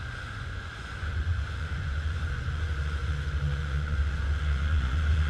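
Rigid inflatable speedboat running flat out, its engine a deep steady drone that grows louder about half a second in, over the rush of water and spray past the hull and wind on the microphone.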